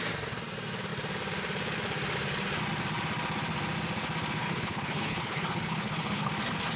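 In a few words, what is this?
go-kart engine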